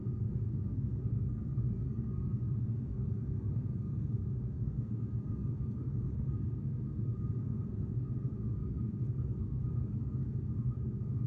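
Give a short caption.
Steady low drone of an ATR 42 turboprop's engines and propellers, heard inside the cabin in flight, with a thin steady whine above it.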